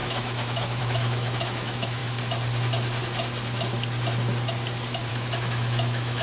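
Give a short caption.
Wax crayon scratching on paper in quick, short back-and-forth strokes as it is shaded lightly over a colouring page, over a steady low hum.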